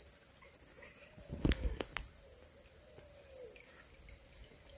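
Steady high-pitched insect chorus trilling, which drops in level about one and a half seconds in, with a single sharp thump just after.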